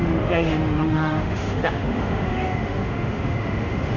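Busy market-hall crowd noise: steady background chatter of many voices, with a single sharp click a little under two seconds in.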